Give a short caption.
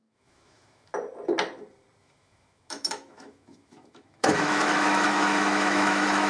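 Metal lathe turning a steel workpiece.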